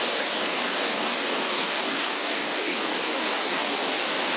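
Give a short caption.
Steady rush of a swollen, muddy river in flood pouring over rapids.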